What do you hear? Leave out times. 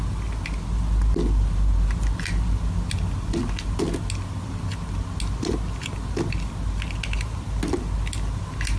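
Blade cutting into a bar of marbled soap, with scattered sharp, crisp clicks and cracks as the soap is sliced and small pieces break away, over a low handling rumble.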